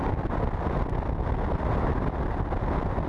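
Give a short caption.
Twin-turbo 2011 Ford Mustang GT's 5.0 Coyote V8 pulling hard at wide-open throttle, buried in a dense rush of wind and road noise on a camera mounted outside the car.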